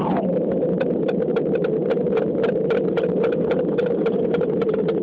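Loud, steady engine roar heard inside the cabin of an Airbus A340-600 airliner, with a whine that drops in pitch in the first half second and then holds steady. Fast, irregular clicking and rattling runs through it.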